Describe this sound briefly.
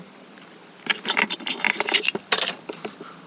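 Guillotine paper trimmer cutting a strip of black card.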